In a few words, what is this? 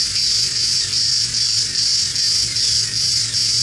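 insects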